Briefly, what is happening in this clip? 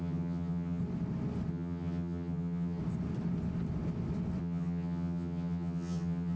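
Cabin noise of an Airbus A350-900 taxiing: a steady drone from its Rolls-Royce Trent XWB engines at taxi power, with a few faint clicks.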